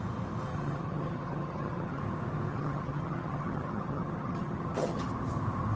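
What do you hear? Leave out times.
Automatic tunnel car wash running: spinning cloth brushes and spraying water on a car, heard through the viewing window's glass as a steady rumble.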